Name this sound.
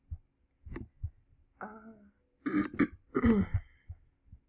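mouse click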